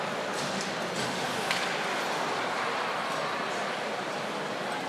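Hockey arena crowd ambience: a steady, dense murmur of many voices talking at once, with a few brief clicks, the clearest about one and a half seconds in.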